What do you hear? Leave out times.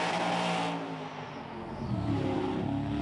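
Mud truck engine revving hard.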